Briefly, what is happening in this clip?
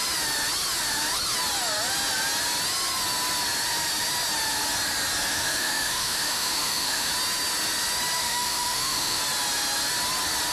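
FPV quadcopter's brushless motors and propellers whining loud and continuously, the pitch wavering up and down with throttle and dropping in brief sharp dips.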